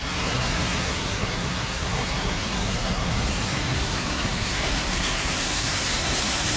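Small waterfall pouring into a rock pool, a steady rushing splash. The sound drops out for a moment right at the start.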